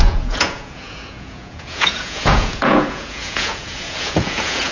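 A door thudding shut, the loudest bang right at the start, followed by scattered knocks and bumps.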